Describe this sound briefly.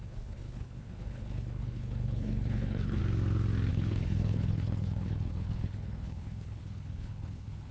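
Steady wind and road rumble on the microphone of a recumbent trike riding along a highway shoulder.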